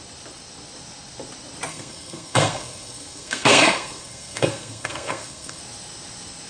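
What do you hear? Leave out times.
Handling noise at a sewing machine: a few sharp plastic clacks and knocks and a short scraping rustle as a freshly sewn nylon strap is taken off the machine.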